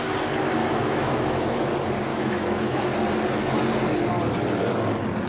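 Engines of a field of SK Light modified race cars running hard at speed. Near the end, a loud whine that falls in pitch over about a second.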